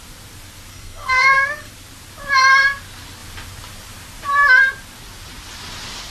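Domestic cat meowing three times, short calls spaced a second or two apart.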